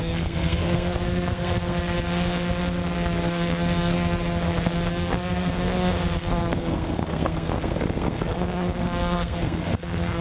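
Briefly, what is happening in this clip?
Blade 350QX quadcopter's four brushless electric motors and propellers whining steadily, heard from the onboard camera, loud and close.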